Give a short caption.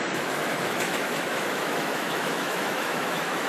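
Heavy tropical downpour, a loud steady hiss of rain pouring onto the road and pavement.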